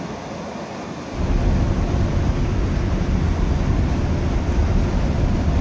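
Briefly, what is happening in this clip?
Steady hiss of the cockpit air conditioning.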